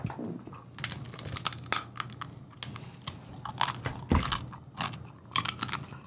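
Crisp fried chicharrones (pork skin with meat) being broken apart and chewed close to the microphones: a run of sharp, irregular crunches, with one duller thump about four and a half seconds in.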